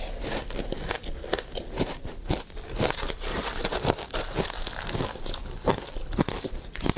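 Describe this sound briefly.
Shaved ice dusted with matcha and milk powder being bitten and chewed: a dense, irregular run of sharp, crackly crunches.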